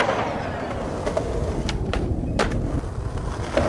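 Skateboard wheels rolling on pavement, with a handful of sharp clacks from the board striking the ground or an obstacle. The loudest clack comes about two and a half seconds in.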